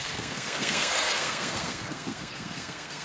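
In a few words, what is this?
waves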